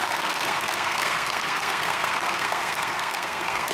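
An audience applauding: a steady wash of many hands clapping that keeps up at an even level throughout.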